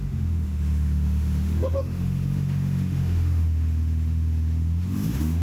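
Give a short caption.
Peugeot 206 autocross car's engine running at idle.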